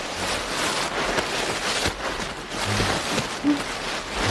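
Dry leaf litter rustling and crunching irregularly as people move about and sit down on a forest floor, over a steady outdoor hiss.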